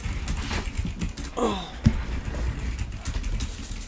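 Typing on a computer keyboard: an irregular run of light key clicks.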